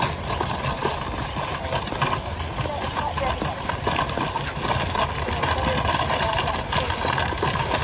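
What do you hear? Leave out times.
Horse walking on grass, drawing a limber and 4-pounder field gun, with soft hoofbeats and small clicks and knocks from the moving carriage, under indistinct voices talking throughout.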